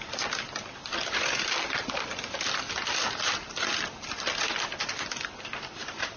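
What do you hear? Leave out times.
Thin plastic bag crinkling as a hand and the cat inside it play with the bag.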